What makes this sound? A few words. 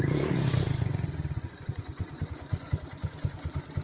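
motorcycle exhaust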